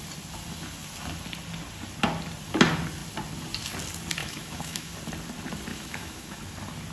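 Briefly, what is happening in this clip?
Bread pakoras deep-frying in hot oil: a steady sizzling and bubbling, with a few sharp clicks of a metal spoon against the pan as oil is spooned over them.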